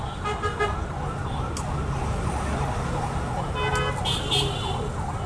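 Steel spoon stirring puffed rice round a large steel pot, a continuous rhythmic metallic scrape that wavers in pitch several times a second. The spoon clinks and rings against the pot about half a second in and again about four seconds in.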